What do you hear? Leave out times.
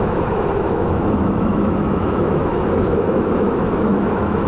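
A tram running along its track, heard from aboard: a steady rolling noise of wheels on rails that stays even throughout.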